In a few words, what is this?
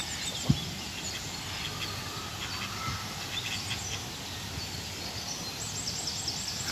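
songbird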